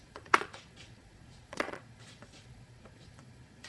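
A hollow plastic ball with holes set down into a cardboard tray: a sharp, loud knock about half a second in, then a softer knock a little over a second later.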